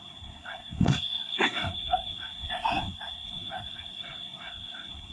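Crickets chirring in a steady high tone, with a sharp knock about half a second in and a few softer knocks from the microphone being handled.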